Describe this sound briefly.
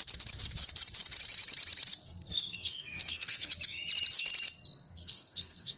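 Caged sunbird (kolibri sogon) singing loudly and continuously: long runs of rapid, high, chattering chirps with occasional falling whistled notes, broken by a few short pauses.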